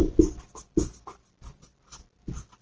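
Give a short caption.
Marker writing on a whiteboard: a series of short, irregular strokes as figures are written, with brief quiet gaps between them.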